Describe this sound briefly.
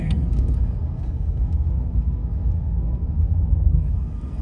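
Inside a car driving on a wet road: a steady low engine and tyre rumble.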